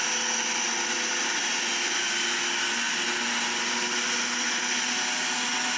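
Small steam turbine driven by steam from the reactor, running with a steady whine over a hiss of steam. Its pitch creeps slightly upward in the second half as the turbine gains RPM.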